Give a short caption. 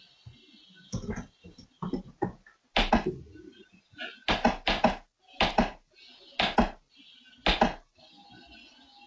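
Keys on a computer keyboard being struck: sharp, heavy taps at an uneven pace, some in quick pairs, as values are typed into fields.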